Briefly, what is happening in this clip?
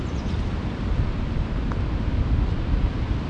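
Steady outdoor wind noise with rustling and low buffeting on the microphone.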